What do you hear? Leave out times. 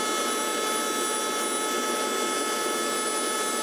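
High-speed cutter motor of a rose engine lathe whining steadily under a layer of noise as it runs through a cut in the wood.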